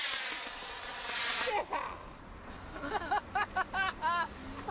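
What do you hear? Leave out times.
Estes solid-fuel model rocket motor burning with a loud, steady hiss as the Zagi flying wing it powers is launched.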